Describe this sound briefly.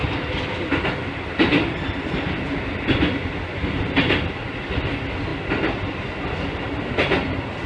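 Keikyu 1500 series electric train running, heard from inside the driver's cab.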